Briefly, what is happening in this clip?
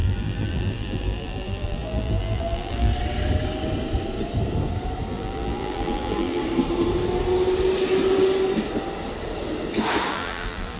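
JR Central 313 series electric train pulling away, its traction motors giving several whines that climb slowly in pitch as it accelerates, over a low rumble of wheels on rail.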